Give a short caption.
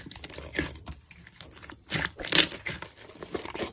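Hands squeezing, pressing and stretching slime, making many small irregular crackles, pops and tearing sounds.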